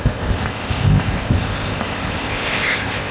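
Wind rumbling on the microphone, a steady low buffeting, with a few soft knocks.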